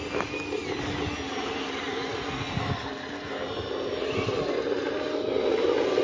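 Electric motors and hydraulic pump of radio-controlled model construction machines, a Hidromek H4 500 excavator and a Liebherr LR 634 crawler dozer, whining steadily as they work, growing louder over the second half.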